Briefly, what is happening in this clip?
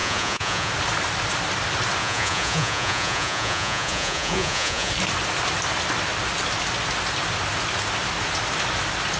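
Steady rain falling, an even continuous patter, with a few faint light taps here and there.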